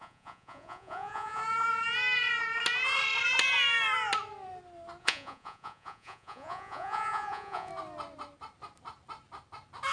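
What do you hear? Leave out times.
Cats yowling at each other in a face-off: long, wavering, baby-like wails that rise and fall in pitch.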